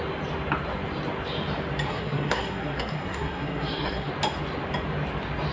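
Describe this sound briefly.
Wire whisk beating a runny egg and vegetable batter in a glass bowl: soft wet swishes with scattered sharp clinks of the whisk against the glass.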